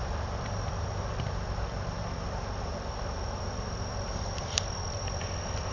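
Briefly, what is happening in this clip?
Insects singing in a steady, high-pitched drone over a low rumbling noise, with a few short clicks.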